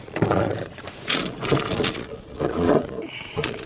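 Handling noises as a freshly caught crappie is unhooked and laid on the boat deck: a handful of irregular knocks, rustles and clicks.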